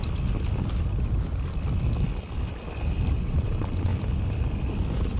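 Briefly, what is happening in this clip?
Wind buffeting the microphone while a mountain bike rolls fast down a rocky trail, with scattered clicks and rattles from the bike over the rocks.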